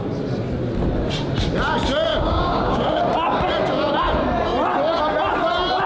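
Crowd of spectators yelling and cheering, swelling about two seconds in, with a couple of sharp smacks just before.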